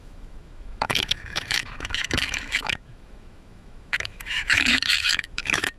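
Dry marsh grass and twigs rustling and crackling close to the microphone as hands pull through them, in two bursts of crunching and snapping, the second about four seconds in.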